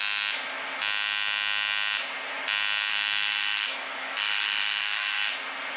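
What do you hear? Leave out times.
AC TIG welding arc on aluminum, from an Everlast POWERTIG 255EXT run at its full 255 amps, buzzing loudly with many overtones.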